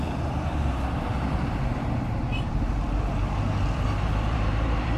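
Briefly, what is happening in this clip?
Road traffic with trucks and cars passing close by: a loud, steady low rumble of engines and tyres.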